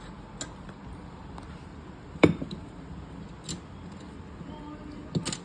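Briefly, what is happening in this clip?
Scattered metal clinks and knocks from a chrome coil spring being handled and fitted onto the bolt of a Bajaj scooter seat frame.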